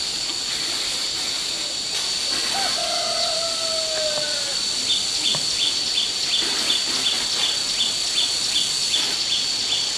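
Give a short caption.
Steady high-pitched drone of insects throughout.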